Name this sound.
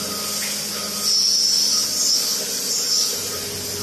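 back-up alarm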